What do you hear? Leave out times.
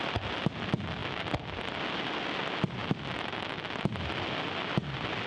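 Aerial fireworks shells bursting overhead, with sharp bangs and crackle between them.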